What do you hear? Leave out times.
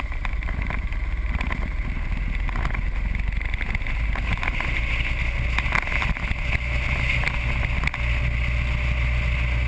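Motorcycle riding at speed, heard through a bike-mounted action camera.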